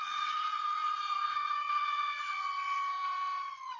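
A woman's voice holding one long, very high note, close to a scream, steady in pitch for about four seconds before dipping slightly and cutting off.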